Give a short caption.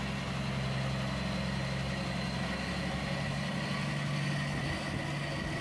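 Caterpillar C12 straight-six diesel in a Peterbilt 377 semi truck idling.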